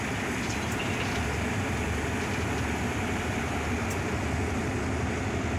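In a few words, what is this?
diesel locomotive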